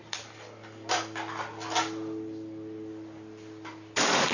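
A single suppressed shot from a .308 (7.62x51) rifle through a Surefire FA762K suppressor, a sharp report about four seconds in that trails off over about a second. A few light clicks come before it.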